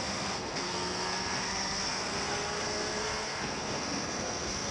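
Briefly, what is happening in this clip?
TM K8 125 cc two-stroke engine of a KZ shifter kart at racing pace, its pitch climbing through the gears and dropping back at each shift, again and again.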